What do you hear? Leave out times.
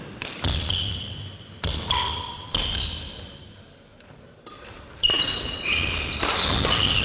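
Badminton doubles rally in a sports hall: racket hits on the shuttlecock and players' footsteps on the court.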